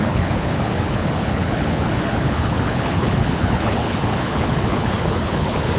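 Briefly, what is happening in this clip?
Shallow mountain-river rapids rushing over rock slabs close to the microphone: a steady, dense rush of water.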